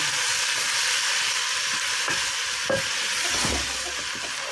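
Chopped leafy greens sizzling in a steel pot over a wood fire as they are stirred with a wooden spoon: a steady frying hiss, with a few sharp knocks of the spoon against the pot, the loudest about three seconds in.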